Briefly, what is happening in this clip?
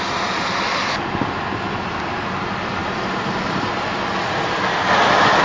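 Steady road and wind noise of a car travelling at highway speed, heard from inside the cabin.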